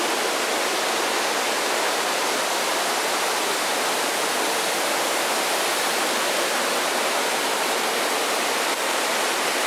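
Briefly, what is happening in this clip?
Mountain stream pouring over small stepped weirs and rushing through a rocky bed: a loud, steady water rush.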